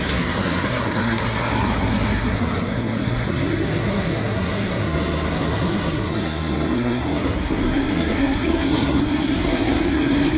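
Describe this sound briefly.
Propeller engines of three radio-controlled scale warbirds (an Aichi D3A Type 99 carrier bomber, a P-47 Thunderbolt and a J2M Raiden) flying together. Their overlapping engine notes make a steady drone, and the notes rise and fall in pitch as the planes throttle, turn and pass.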